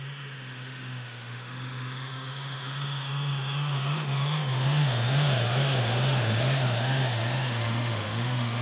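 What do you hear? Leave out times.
Hot Farm class pulling tractor's engine at full throttle dragging a weight-transfer sled. It holds a steady pitch.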